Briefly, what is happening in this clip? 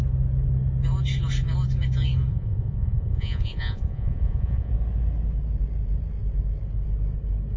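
Car's engine and tyres rumbling steadily from inside the cabin as it drives slowly along a road.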